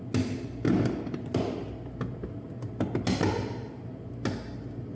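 Irregular sharp taps and knocks, about eight in five seconds and loudest in the first half, as metal M4 bolts are slid through drilled holes in a hard plastic toolbox wall.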